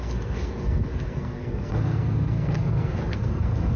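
A low street rumble of a motor vehicle going by, growing steadier and stronger about halfway through, with faint scattered clicks of footsteps and handling.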